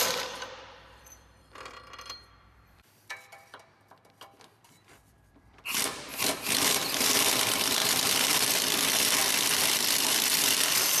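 A power tool driving a socket on a long extension spins the already-loosened rear subframe bolts out of the car's subframe. It runs in short bursts near the start, goes quieter for a few seconds, then runs continuously from about halfway until just before the end.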